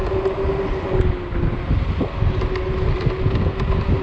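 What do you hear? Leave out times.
Electric scooter hub motor whining at a near-steady pitch while riding, the pitch dipping briefly a few times, over low wind rumble on the microphone and road noise.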